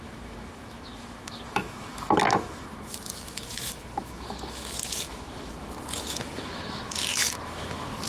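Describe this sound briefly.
A knife cutting through crisp raw vegetables.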